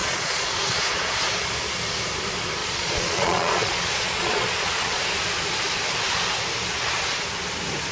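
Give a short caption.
Steady rushing noise of wind and sea, with wind buffeting the microphone.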